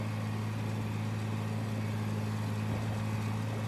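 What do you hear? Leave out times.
International Harvester tractor engine running steadily under load while pulling a field cultivator through the soil, a constant low drone.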